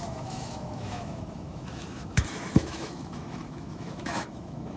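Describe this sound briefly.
Light scraping and rubbing of a phone moving against and inside a bare aluminium aileron.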